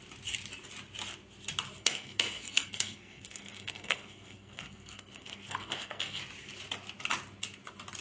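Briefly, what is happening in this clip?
Metal spoon clinking and scraping against a glass baking dish as chopped walnuts are spooned out and scattered over soaked güllaç sheets, with many sharp, short ringing clinks. Between the clinks there is soft rustling as the thin sheets are handled and pressed down.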